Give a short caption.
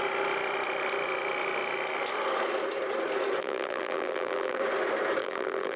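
Benchtop drill press running steadily with its bit boring into a block of wood, a steady machine hum with a few held tones.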